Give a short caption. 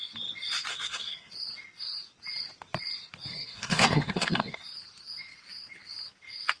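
Plastic toy fruit and vegetable pieces knocked and clattered about, with a few short loud rips as their Velcro-joined halves are pulled apart. Crickets chirp steadily in the background, and birds chirp now and then.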